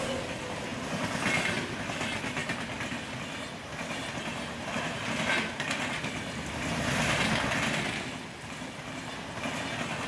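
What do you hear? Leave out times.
Express train of red LHB coaches hauled by a WAP-7 electric locomotive passing at speed: a steady rumble and clatter of wheels on the rails that swells and eases in waves as the coaches go by.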